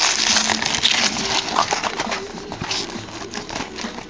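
Hands handling a small cardboard trading-card box and its foil card pack: a run of light taps, scrapes and papery rustles.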